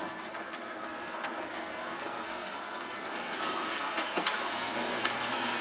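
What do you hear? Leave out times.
O-gauge model train of MTH autorack cars running on the track, a steady rumble and hum with irregular clicks of wheels over the rail joints.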